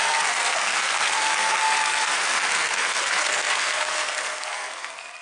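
Audience applauding steadily, fading away over the last second or so.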